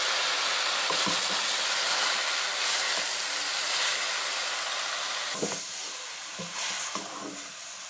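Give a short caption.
Noodles and vegetables sizzling in a hot pot while being stirred with a wooden spoon.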